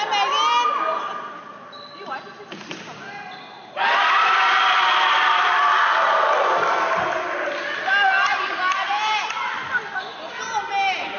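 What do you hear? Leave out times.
Volleyball rally: sharp ball contacts on a hard gym court and players calling out.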